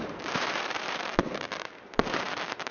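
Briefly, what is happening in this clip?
FUNKE Dahliencracker Z-2 fireworks battery (cake) firing a long run of shots that burst overhead into dense crackling stars, coming in volleys with a few brief lulls.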